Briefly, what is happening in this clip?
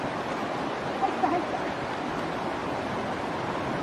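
Steady rushing of running water, even throughout.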